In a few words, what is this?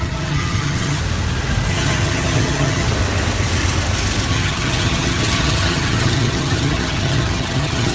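freight train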